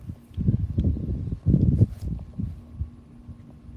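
Close-up handling noise of a camera being set down and positioned: dull bumps and rustling right on the microphone, loudest in two bursts about one and two seconds in, over a faint steady hum.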